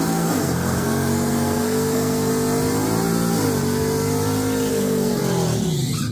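Naturally aspirated Ram pickup doing a burnout: the engine is held at high revs with brief dips while the rear tires spin and hiss, and the revs fall away near the end.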